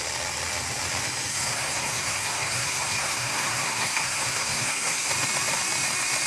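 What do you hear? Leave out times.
Bosch NanoBlade cordless mini chainsaw cutting through aluminium extrusion: its small chain runs steadily under load with a dense, grinding rattle.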